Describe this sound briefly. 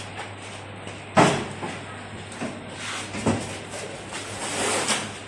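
Wrapped machines being loaded onto a pickup truck bed: two sharp thumps and a few lighter knocks as they are set down and shifted.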